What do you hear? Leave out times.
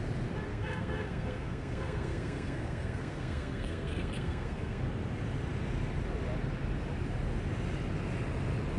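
City traffic noise with motorbikes and cars going by.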